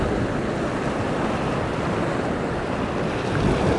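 Ocean surf washing and breaking against a rocky shore, a steady rush of water.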